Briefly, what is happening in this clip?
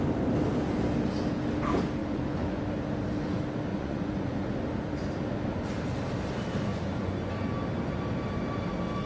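Singapore Circle Line MRT train heard from inside the carriage.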